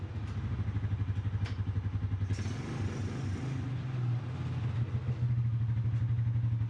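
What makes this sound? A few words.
ATV engine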